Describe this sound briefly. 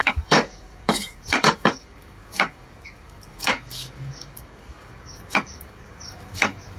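Kitchen knife chopping on a wooden cutting board.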